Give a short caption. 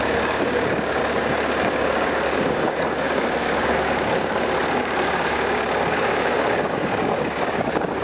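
Bobcat 751 skid steer's diesel engine running steadily.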